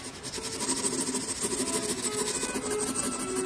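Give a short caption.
2B graphite in a 2 mm mechanical pencil scratching over sketch-pad paper in quick, short, repeated strokes, hatching fur texture.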